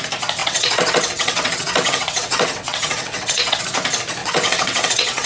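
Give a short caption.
SG90 micro servo arms rapidly pressing a row of pushbuttons.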